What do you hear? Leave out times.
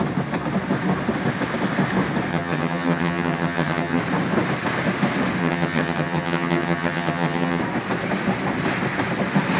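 Heavy rain pouring down onto a street under floodwater: a steady, even hiss of falling rain and running water with no breaks.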